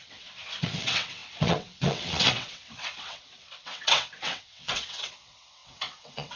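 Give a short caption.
Kitchen handling noises: scattered knocks and clicks as a large steel pot and lid are handled and set on a gas hob, with a few short bursts of voice.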